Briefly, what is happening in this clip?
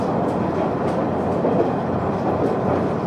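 KiHa 100 diesel railcar running along the line, heard from inside the car: a steady rumble of engine and wheels on rail, with irregular clicks from rail joints and a thin steady whine.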